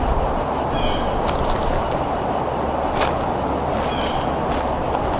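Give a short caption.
Insects chirping in a steady, rapid pulsing trill.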